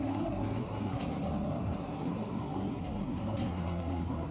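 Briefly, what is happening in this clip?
Irisbus Citelis 18 articulated city bus with an Iveco Cursor 8 inline-six diesel, idling at a stop with a steady low rumble and a whine.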